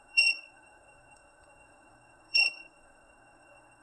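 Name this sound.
gas detector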